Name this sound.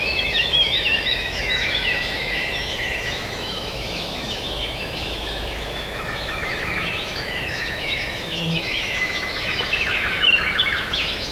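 birds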